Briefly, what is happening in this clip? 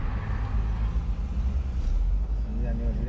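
Car driving slowly in town, heard from inside the cabin: a steady low rumble of engine and road noise with a hiss above it.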